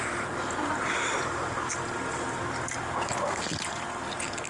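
Close-up eating sounds: a man biting and chewing a mouthful of steamed king crab leg meat. Then come a few sharp cracks of crab shell being pulled apart by hand, the loudest about three and a half seconds in.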